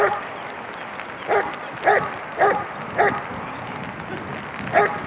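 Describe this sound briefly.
German shepherd barking steadily at a standing helper, the hold-and-bark of IGP protection work.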